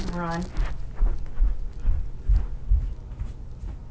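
A brief bit of a woman's voice, then a couple of seconds of irregular low thuds, footsteps of someone walking away from the desk, fading out about three seconds in.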